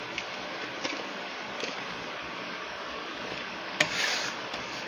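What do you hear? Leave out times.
Plastic VHS tape cases being handled and turned over in the hand: faint ticks and clicks over a steady hiss.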